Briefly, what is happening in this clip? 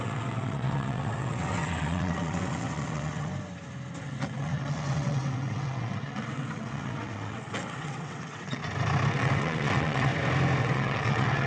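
New Holland TS90 tractor's diesel engine running steadily as it drags a three-disc plough across sandy ground.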